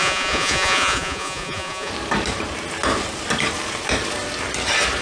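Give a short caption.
Metal spoon stirring soaked rice and moong dal through frying chicken in a stainless steel pressure cooker, scraping and clinking against the pot several times over a steady sizzle.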